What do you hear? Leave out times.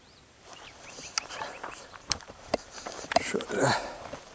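Handling noises of a shotgun and footsteps on gravel, with long quiet stretches and a few faint chirps between.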